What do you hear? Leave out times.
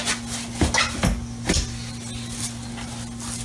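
A towel being worked into a wet mesh running shoe and the shoe pressed down on a countertop to soak up water.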